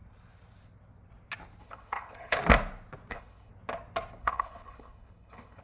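A plastic die-cutting machine is set down on a wooden table with one loud thump. Several lighter knocks and clacks follow as clear plastic cutting plates are handled and pushed into it.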